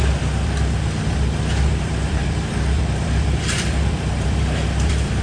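Heavy diesel construction machinery idling with a steady low rumble and hum. A few short clicks or knocks cut through it, the sharpest near the end.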